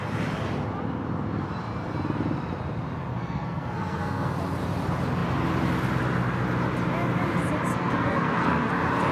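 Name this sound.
traffic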